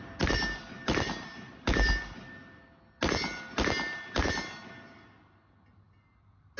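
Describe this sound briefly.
AR-15 in 5.56 NATO fitted with its stock flash hider, fired eleven single shots, each a sharp crack with a short fading echo.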